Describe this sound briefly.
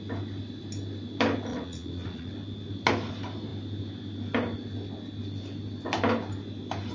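A spatula knocking and scraping against a metal cooking pan as boiled drumstick pods and potato pieces are scooped out onto a plate.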